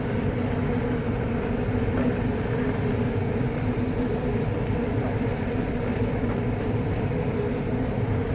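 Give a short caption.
Steady hum with a hiss over it while chicken and vegetables fry in a pan on a gas stove.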